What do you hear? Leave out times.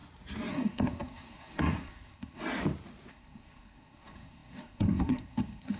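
Shrink-wrapped cardboard projector box handled and turned over on a table: rubbing and crinkling of the plastic wrap, with several dull thunks as the box is set down.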